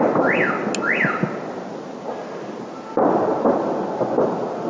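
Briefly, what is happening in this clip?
Fireworks salute shells bursting.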